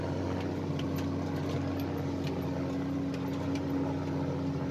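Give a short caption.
Deutz-Fahr Agrotron M650 tractor's six-cylinder diesel engine running steadily as the tractor drives across the field, heard from inside the cab.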